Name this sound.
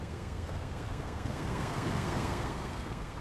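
ocean waves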